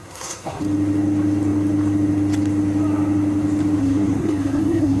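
A steady low machine hum at one unchanging pitch starts about a second in and runs on, with a few faint clicks.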